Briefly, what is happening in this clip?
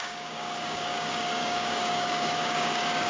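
A steady mechanical hum with a constant whine, and a few sharp metallic knocks and clinks of hand tools on the engine.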